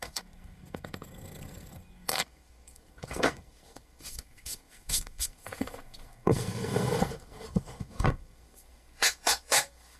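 Krylon matte finish aerosol spray hissing in two short bursts over the oil-pastel drawing, among scattered knocks and clicks of handling. Three sharp clicks close together near the end.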